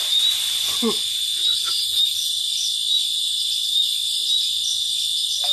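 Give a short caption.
Night-time insect chorus.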